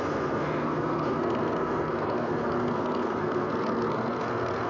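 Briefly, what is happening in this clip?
Car driving at highway speed, heard from inside the cabin.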